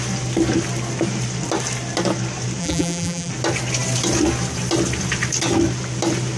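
Diced pork sizzling in oil in a wok while a spatula stirs it, the spatula knocking and scraping against the pan about one and a half times a second.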